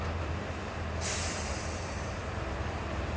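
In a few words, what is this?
log truck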